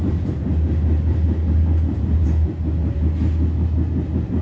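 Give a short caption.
Steady low rumble of a regional passenger train running on the rails, heard from inside the carriage.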